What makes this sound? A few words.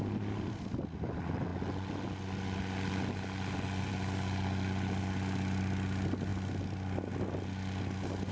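aircraft engine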